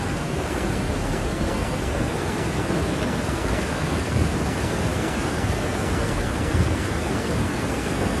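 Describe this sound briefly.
Fast-flowing floodwater rushing down a street along with heavy rain.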